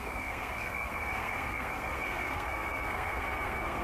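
Boeing 747 freighter's four jet engines during the landing rollout: a steady rush of noise with a high fan whine, growing gradually louder.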